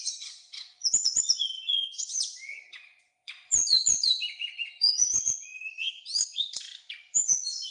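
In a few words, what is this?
songbird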